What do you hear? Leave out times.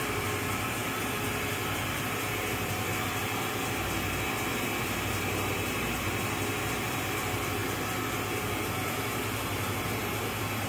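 Walter Helitronic Power 5-axis CNC grinder running with coolant spraying inside its enclosure: a steady low hum under an even hiss.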